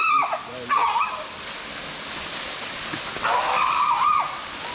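A young child crying, in high wavering wails: one at the start, a short one about a second in, and a longer one of about a second past the middle, over a steady rush of water.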